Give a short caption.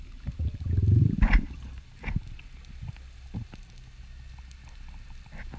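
Underwater sounds picked up by a freediver's camera: scattered low thuds, moans and creaks.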